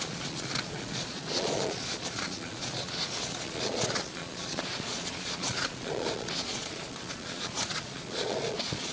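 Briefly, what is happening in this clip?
Yarn rasping and catching on a crochet hook as single crochet stitches are worked. Fine scratchy ticks run throughout.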